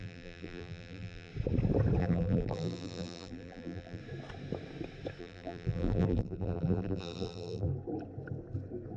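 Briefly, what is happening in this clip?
Underwater recording of a diver breathing through a scuba regulator.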